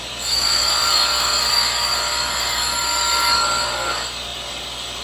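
Reid surface grinder's wheel grinding a chamfer on the edge of a metal block guided along a 3D-printed chamfer block. A steady, high-pitched grinding sound with ringing tones starts abruptly about half a second in and fades out near the end, over the steady hum of the running spindle.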